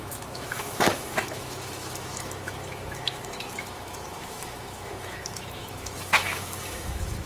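Water jets of a small solar-powered hippo fountain falling and dripping onto pebbles, with scattered small drips and two louder splashes, one about half a second in and one about six seconds in. A low rumble builds near the end.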